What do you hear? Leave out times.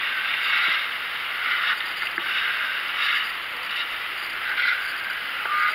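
Skis scraping over packed, tracked piste snow: a faint hiss that swells and fades with each turn, with a few light clicks.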